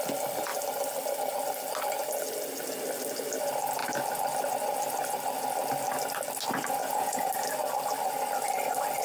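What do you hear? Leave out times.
Bathroom sink tap running steadily during tooth brushing.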